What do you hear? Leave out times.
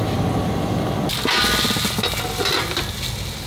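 Rice and kimchi sizzling on a hot round griddle, with a metal spatula and spoon clicking and scraping against the pan.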